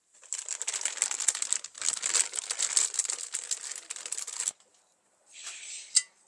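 Packaging being unwrapped, crinkling and rustling for about four seconds. A shorter rustle follows, ending in a sharp click.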